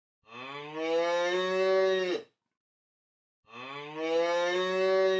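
Cattle mooing: two long moos of about two seconds each, about a second apart.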